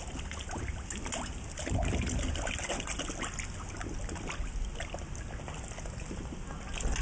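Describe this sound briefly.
Pond water splashing and slurping at the surface as black swans dip their bills in and koi gulp at the surface around them.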